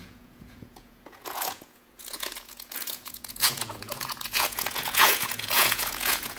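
Foil wrapper of a basketball trading-card pack being torn open and crinkled. A brief crinkle comes about one and a half seconds in, then steady tearing and crackling from about two seconds in.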